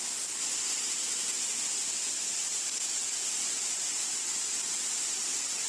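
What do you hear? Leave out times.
Water pouring over a concrete weir and falling into the pool below: a steady, even rush with no change in level.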